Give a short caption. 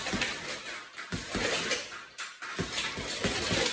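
Boxing gloves striking an Everlast heavy punching bag in flurries of fast punches, with short pauses between combinations.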